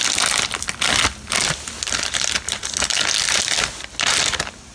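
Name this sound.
plastic bag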